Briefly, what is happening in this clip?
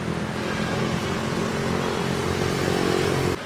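City street ambience of passing motorbike and car traffic, joined across several shots.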